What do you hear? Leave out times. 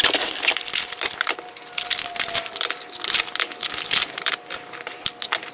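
Plastic shrink-wrap crinkling and tearing as it is peeled off a boxed CD album, a quick run of sharp crackles, with the album boxes being handled.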